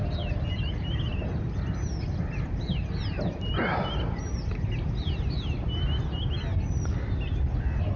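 Oriental magpie-robin singing: a quick string of short, clear whistled notes, many sliding down in pitch, over a steady low rumble of background noise. A brief loud rush of noise about three and a half seconds in.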